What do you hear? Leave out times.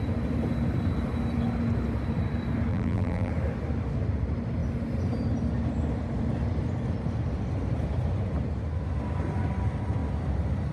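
Freight train of autorack cars rolling past, its steel wheels squealing against the rails.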